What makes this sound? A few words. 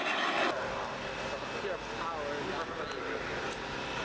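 jet engine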